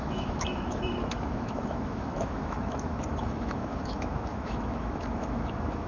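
A man chewing a mouthful of raw fish sashimi with his mouth closed: faint, irregular wet clicks and smacks over a steady low background hum.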